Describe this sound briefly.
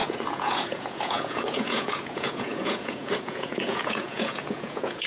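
Someone biting and chewing a crisp breadcrumb-coated fried potato cutlet.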